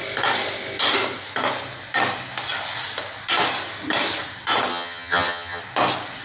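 A spoon stirring boiling unrefined-sugar syrup in a stainless steel pan: a swish and scrape with each stroke, about one and a half strokes a second, over the steady bubbling of the syrup.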